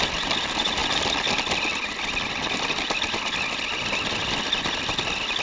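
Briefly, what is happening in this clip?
Onboard sound of a small electric 4x4 RC car (Revell Lion chassis under a VW Beetle body shell) driving over beach shingle and sand: the motor and drivetrain run loud and harsh under a constant rattle and clatter of the plastic body.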